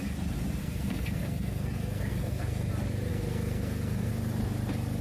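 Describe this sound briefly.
Steam locomotive pulling away with a train, its exhaust chuffing in a steady beat that gradually quickens, with steam hissing. As the engine goes past, the chuffs give way to the continuous rumble of the coaches rolling by on the track.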